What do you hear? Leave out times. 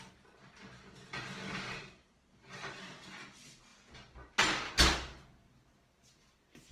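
A lidded cast-iron bread pan being loaded into a hot oven: the oven door opens, and there is a series of metal clatters as the pan goes onto the rack.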